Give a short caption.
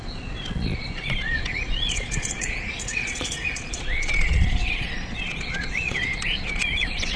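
Small birds chirping and calling continually, with scattered clicks and knocks from hands handling a large plastic water bottle.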